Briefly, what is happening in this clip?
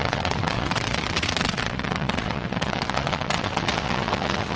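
Space Shuttle Columbia's solid rocket boosters and three main engines firing during ascent: a steady, deep rumble shot through with dense crackling.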